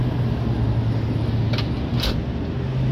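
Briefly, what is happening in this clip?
A car engine idling steadily.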